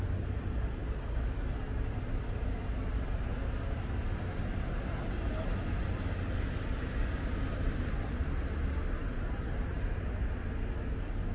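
Steady low rumble of train-platform ambience beside parked trains, with faint background voices.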